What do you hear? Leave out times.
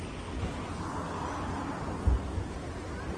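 Aerial firework shells bursting.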